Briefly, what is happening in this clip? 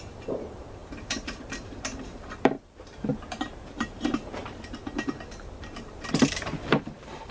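Hand ratchet clicking as the EGR valve's mounting nuts are run down onto the intake manifold, with scattered metal clinks of tools and parts.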